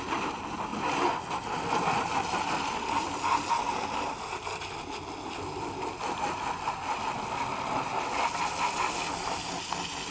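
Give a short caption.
Garden hose with a pressure nozzle spraying water onto a mud-caked ATV, a steady hiss and splatter that swells and dips as the spray moves over the machine.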